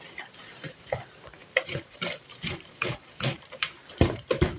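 Wire whisk stirring gram flour and water into a thick batter in a plastic bowl: faint wet squelches, about two a second, loudest near the end.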